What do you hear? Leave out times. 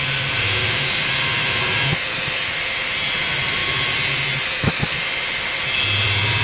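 Angle grinder running under load, its disc cutting into a flat steel bar with a steady, high hiss.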